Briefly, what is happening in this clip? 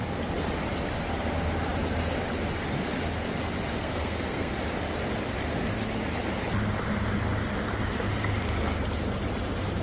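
Steady rushing of a flowing river.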